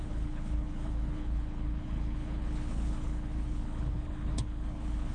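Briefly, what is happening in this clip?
Car engine and road noise in city traffic. It idles with a steady hum.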